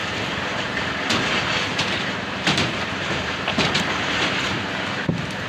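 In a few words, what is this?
construction site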